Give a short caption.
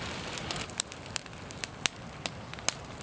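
Wood campfire crackling.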